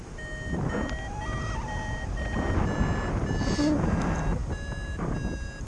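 Paragliding variometer beeping in a quick string of short tones, about two a second, with the pitch wavering slightly up and down: the climb tone of the glider rising in a thermal. Wind noise rumbles on the microphone underneath.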